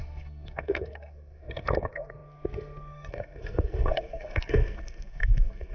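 Water splashing and gurgling, with irregular knocks and clicks throughout.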